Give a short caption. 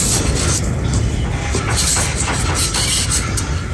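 A new spin-on oil filter being turned onto its mount by hand, with faint rubbing and scraping of the hand on the filter can and a few light clicks, over a steady low hum.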